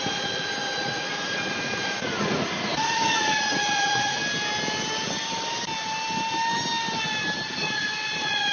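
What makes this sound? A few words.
router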